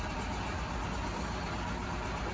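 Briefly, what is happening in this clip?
Steady low rumble of city traffic and vehicles close alongside, with faint voices.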